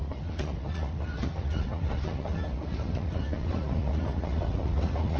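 A passenger train running along the line, heard from inside the coach: a steady low rumble with scattered clicks of the wheels on the rails, growing slightly louder.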